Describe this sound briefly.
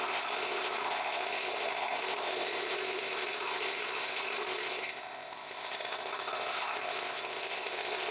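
A cheap modern WEN scroll saw running at higher speed, its blade cutting through thick wood stock, with the machine rattling heavily. The sound drops away briefly a few times as the cut eases.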